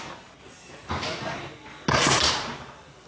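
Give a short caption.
Foosball table in play: sharp plastic clacks and knocks as the ball is struck by the men and rebounds off the table, with quick rattling runs of clicks as the rods are worked.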